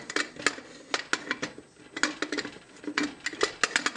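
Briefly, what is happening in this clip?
Metal pressure-cooker lid clanking and scraping against the pot's rim as it is fitted and worked into place by the handle.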